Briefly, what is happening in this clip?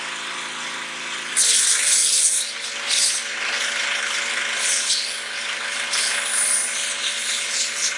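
Pressure washer running steadily, its jet hissing and spattering against a pumpkin in two spells.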